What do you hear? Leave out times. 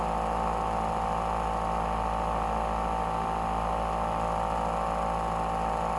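A boat's engine running steadily.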